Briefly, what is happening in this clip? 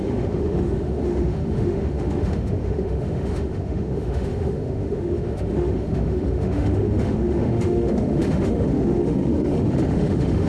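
Tram running on its rails.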